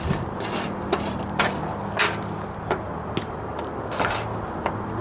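Metal tongs clinking and hot charcoal briquettes clacking against a steel fire pan as the coals are picked up and spread out: sharp irregular clicks about every half second to a second, over a low steady hum.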